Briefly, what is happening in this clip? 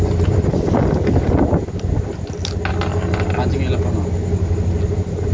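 A small engine running steadily in the background, a low even drone, with faint voices and a few light knocks over it.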